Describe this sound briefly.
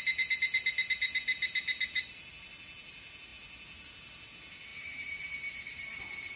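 Evening cicadas (higurashi, Tanna japonensis) calling in chorus.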